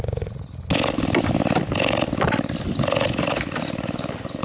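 Cheetah purring: a steady, rapidly pulsing rumble that grows louder about a second in, with a few sharp clicks over it.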